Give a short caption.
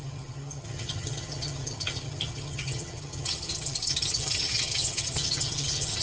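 Yogurt poured into hot oil in an aluminium pot.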